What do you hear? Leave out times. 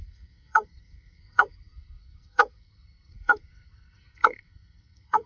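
Male watercock calling.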